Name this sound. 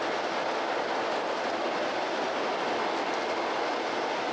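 freight train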